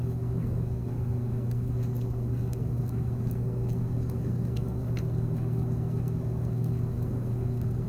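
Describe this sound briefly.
A cat chewing wet cat food from a plastic bowl, with many small wet clicks, over a steady low hum.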